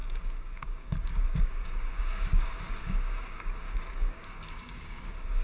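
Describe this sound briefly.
Downhill mountain bike ridden fast over rough dirt trail, heard from a helmet-mounted camera: wind rushing over the microphone with rumbling buffeting, and the bike rattling and knocking over bumps.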